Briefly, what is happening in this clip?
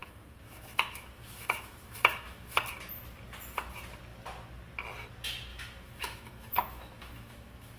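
Chef's knife slicing garlic cloves on a wooden cutting board.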